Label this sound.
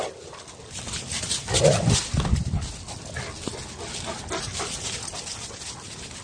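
dog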